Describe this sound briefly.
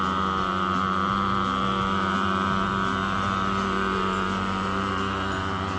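Portable thermal fogging machine running steadily with a loud engine drone while it spews dense white fog.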